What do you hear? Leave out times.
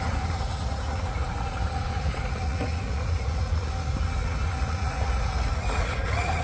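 Huina RC hydraulic excavator running, a steady low hum with a constant whine over it.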